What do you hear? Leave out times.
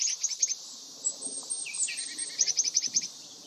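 Birds calling in repeated phrases of rapid high chirps over a steady high insect drone.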